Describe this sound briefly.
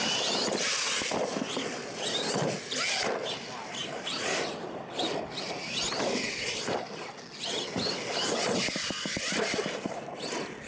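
Radio-controlled monster truck's motor and drivetrain whining, rising and falling in pitch as the throttle is worked, with knocks and crunches of the tyres on dirt.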